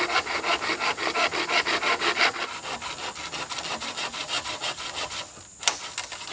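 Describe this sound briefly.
A hand saw cutting through a bamboo pole.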